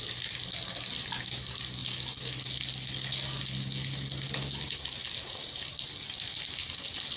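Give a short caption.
Masala-coated tilapia pieces shallow-frying in oil in a steel pan on a gas stove: a steady, quiet sizzle with many small crackles and pops.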